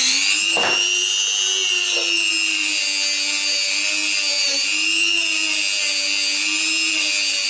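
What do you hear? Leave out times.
Handheld rotary tool running at high speed against the guitar's frets: a steady high whine that wavers a little in pitch.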